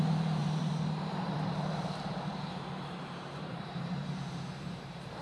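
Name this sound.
steam locomotive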